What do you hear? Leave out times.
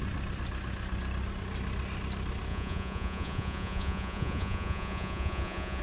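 Powertrac Euro 55 tractor's diesel engine running at low, steady revs as the tractor drives slowly over rough dirt, growing a little louder as it nears.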